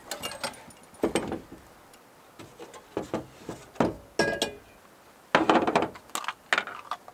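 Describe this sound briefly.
Camping cookware and gear being handled on a pickup's tailgate: irregular clunks, knocks and clinks.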